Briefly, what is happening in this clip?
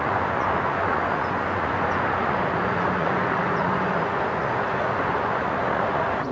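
Diesel engine of a wheel loader at a sand quarry running and changing pitch as it loads sand into a hopper, over a steady rushing noise from the plant.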